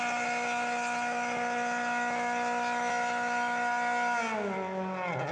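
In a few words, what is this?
rally car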